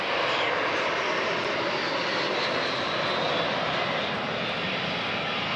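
Four jet aircraft in close formation flying past, their engines making a loud, steady rushing noise with a thin whine slowly falling in pitch.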